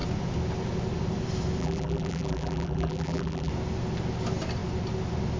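A steady low hum of background noise with a faint constant tone and no distinct events.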